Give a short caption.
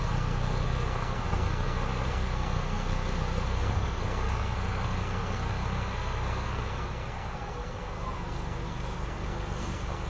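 Scania tour coach's diesel engine running steadily at low revs as the bus is manoeuvred slowly into position.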